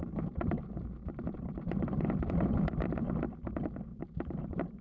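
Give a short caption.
Mountain bike riding down a rocky dirt trail: knobby tyre crunching over gravel and stones with constant rattling and knocks from the bike and its mounted camera, and wind buffeting the microphone. The noise swells and eases several times as the ground gets rougher and smoother.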